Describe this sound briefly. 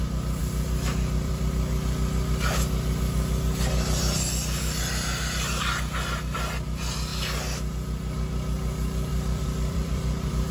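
Carpet and upholstery extractor running steadily with a droning vacuum motor, while its upholstery wand is drawn across a cloth car seat in repeated passes.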